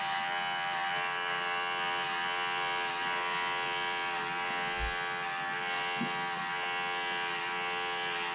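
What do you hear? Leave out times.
Cordless electric hair clippers running with a steady buzz, trimming an angora rabbit's wool.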